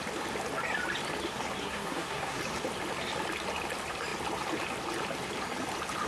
中路坑溪, 桃米里 Puli Township - Bird and Stream
Bird sounds, Stream
Zoom H2n MS+XY